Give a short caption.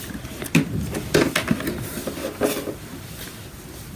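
Plastic LEGO Technic parts clicking and knocking as they are handled and snapped together.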